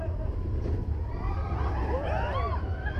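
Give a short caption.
Steady low rumble of a mine-train roller coaster running along its track.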